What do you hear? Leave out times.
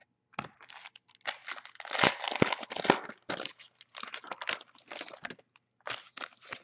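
Foil wrapper of a Panini Certified football card pack being torn open and crinkled in the hands, in a run of irregular crackling bursts.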